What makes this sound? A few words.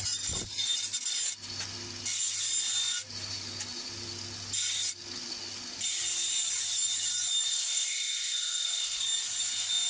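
power saw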